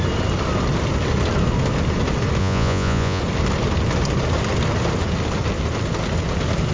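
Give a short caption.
Steady low rumble of wind across the open shore.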